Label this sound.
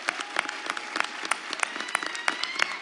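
applause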